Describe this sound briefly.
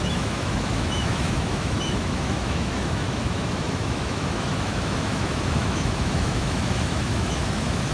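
Ocean surf breaking and washing in white foam against a rocky shore.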